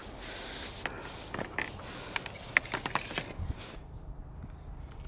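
Lengths of PVC conduit being handled in a dirt trench: a brief scuff about half a second in, then a run of light clicks and knocks of plastic and grit for a couple of seconds before it goes quieter.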